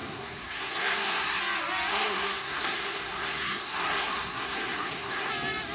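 Small quadcopter drone hovering low, its propellers giving a steady whine whose pitch wavers up and down as it holds position.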